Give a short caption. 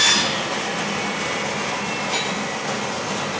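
Coffee bean sieving and grading machine running, its electric motor shaking the mesh screens with a steady rattling noise.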